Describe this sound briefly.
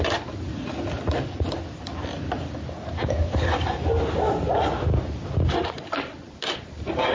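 Plastic LEGO bricks being handled and pressed together on a tabletop: irregular clicks and light rattles, with rubbing and shuffling of loose pieces.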